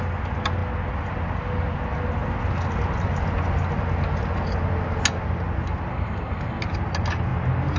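A steady low mechanical drone, like a vehicle engine running, under a few scattered light metallic clicks from a ratchet working the 10 mm water pump bolts on a Honda D-series engine.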